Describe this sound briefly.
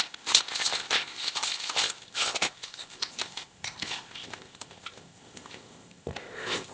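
A food wrapper being crinkled and torn open, with bouts of chewing.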